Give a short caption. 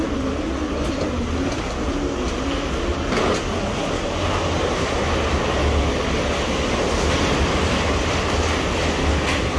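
Loud, steady rumbling noise of an airport jet bridge and walkway.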